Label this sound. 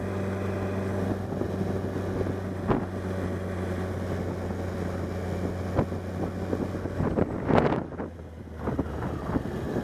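motorcycle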